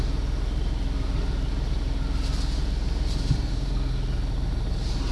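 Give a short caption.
A car's engine runs with a steady low hum, heard from inside the cabin, amid street traffic.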